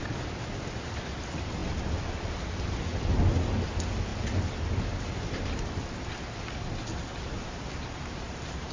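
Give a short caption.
Steady rain.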